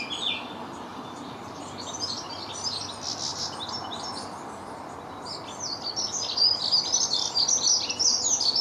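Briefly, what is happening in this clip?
Small songbirds singing.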